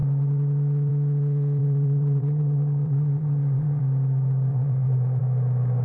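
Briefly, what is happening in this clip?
Motorcycle engine running, heard from on board.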